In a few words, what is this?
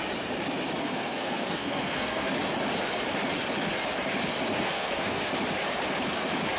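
train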